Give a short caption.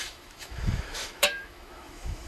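A few handling knocks and a sharp click.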